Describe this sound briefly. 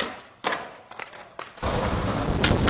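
Skateboard knocks and clacks.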